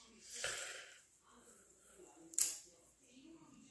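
Handling of coloring supplies at a table: a short rustle near the start and one sharp click about two and a half seconds in.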